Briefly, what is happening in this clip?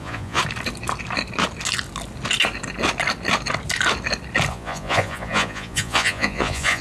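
Close-miked chewing of aged-kimchi spicy noodles.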